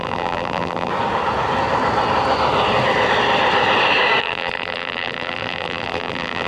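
HO scale model train running past on the layout track, its wheel and drive noise swelling to a peak about three and a half seconds in and then fading.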